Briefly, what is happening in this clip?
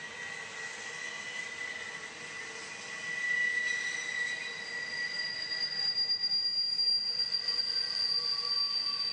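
Double-stack intermodal train of container well cars rolling past, its wheels squealing in several high steady tones over a constant rumble.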